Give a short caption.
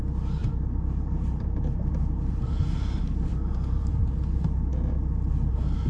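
Steady low rumble of a vehicle engine heard from inside a car cabin, with a faint steady hum above it.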